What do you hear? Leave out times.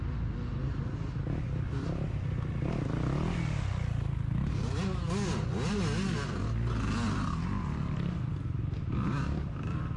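Off-road dirt bike engines revving up and down through a muddy wooded race section as at least two bikes come through, the throttle rising and falling many times. Scraping and clattering from the bikes on the ruts and debris is mixed in.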